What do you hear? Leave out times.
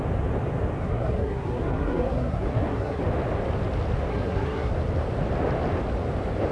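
Deep, steady rumble of an erupting Icelandic volcano and its lava flow.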